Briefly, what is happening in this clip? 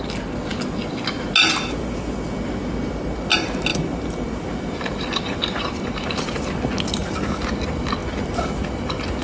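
A metal spoon clinking and scraping against a plate while fried rice is scooped.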